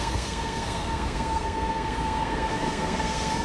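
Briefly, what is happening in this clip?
Electric-hauled freight train running past over the rails, a steady heavy rumble of the wagons' wheels.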